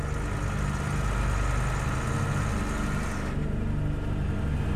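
Low, steady running of a towing vehicle's engine as a load on a wheeled trailer moves slowly, with a hiss over it that thins out about three and a half seconds in.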